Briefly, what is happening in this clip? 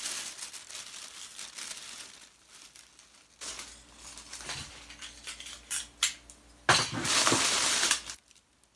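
Clear cellophane gift-basket wrap crinkling in bursts as it is handled.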